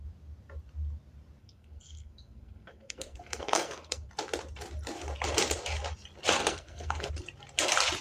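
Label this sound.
paper bag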